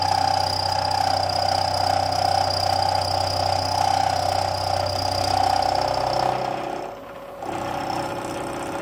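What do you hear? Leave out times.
Milling machine spindle running with a steady hum.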